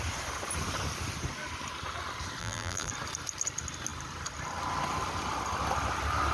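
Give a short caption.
Motorcycle engine running while riding along a street, with wind buffeting the microphone.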